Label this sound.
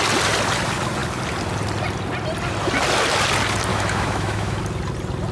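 waves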